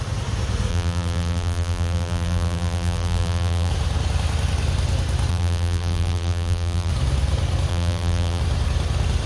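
Harley-Davidson V-twin motorcycle engine idling steadily with a low, even pulse.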